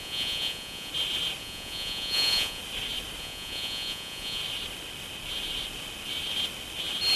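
Crickets chirping in short repeated bursts over a steady high trill, about one or two chirps a second, with three louder, harsher bursts roughly every four to five seconds.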